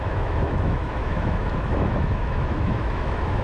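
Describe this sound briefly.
Wind buffeting the microphone of a rider coasting downhill on an e-bike at about 23 mph: a steady, loud low rumble of rushing air with a faint steady whine above it.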